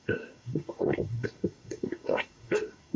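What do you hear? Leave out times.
A person gulping water from a glass, close to the microphone.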